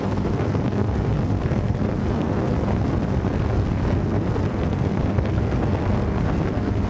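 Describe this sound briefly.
DJI Phantom 2 quadcopter's four brushless motors and propellers running steadily, picked up by the GoPro on board, under heavy wind noise on the microphone.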